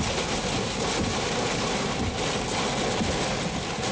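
Strong rear-flank downdraft winds and wind-driven heavy rain beating on the car, a steady loud rush.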